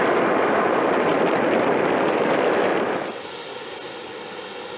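Steady rushing noise like outdoor flight-line ambience. About three seconds in it cuts to a quieter steady hiss with a faint high whine.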